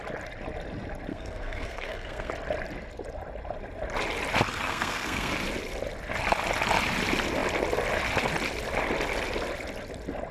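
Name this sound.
water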